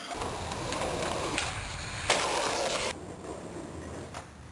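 Skateboard wheels rolling over pavement with a steady rumble, with two sharp clacks of the board partway through. The rumble stops abruptly about three seconds in, leaving a quieter stretch with one faint click near the end.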